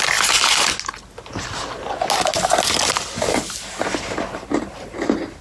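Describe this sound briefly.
Packaging crinkling and rustling in someone's hands.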